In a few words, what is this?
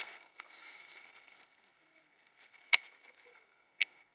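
pruning shears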